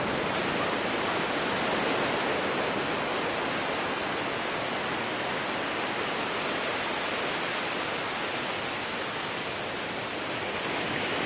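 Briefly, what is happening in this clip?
Small ocean waves breaking and washing into the shallows.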